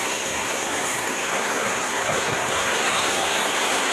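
Steady hiss of heavy rain falling.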